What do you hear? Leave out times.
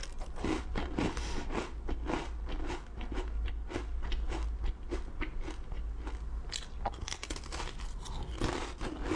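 A person biting and chewing thin, crisp sesame crackers: a dense, steady run of sharp crunches.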